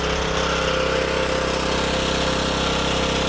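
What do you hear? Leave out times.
Small portable gasoline generator's engine running steadily at its governed speed with no load. It is running on the last of its fuel, pretty much down to the float bowl.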